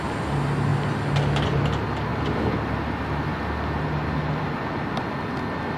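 Electric commuter train standing at a platform: a steady low hum from its equipment, with a few short clicks and knocks about one and a half to two and a half seconds in as its doors close.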